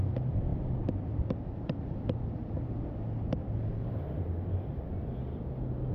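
Sharp metallic clinks, about six of them, irregularly spaced over the first three and a half seconds, as metal pieces are knocked together. A steady low rumble runs underneath.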